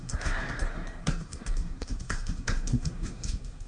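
Typing on a computer keyboard: a string of irregular key clicks as login details are entered at a sign-in prompt, cut off abruptly just before the end.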